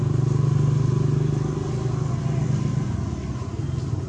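Motorcycle engine running steadily, its pitch dropping about three seconds in.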